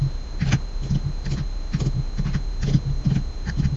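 Computer keyboard keys being tapped in quick, irregular runs as six-digit numeric codes are typed in; faint.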